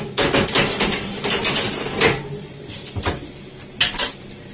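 A metal baking tray of pizza clattering as it is slid into a home oven, then the oven door knocking shut, followed by two separate clicks.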